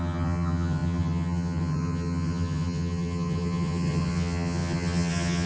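Low, steady diesel engine rumble of an approaching Florida East Coast Railway freight locomotive, growing slightly louder toward the end.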